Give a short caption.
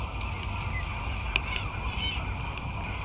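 An osprey landing on a stick nest.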